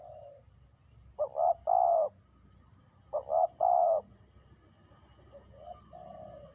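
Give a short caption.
Spotted dove cooing.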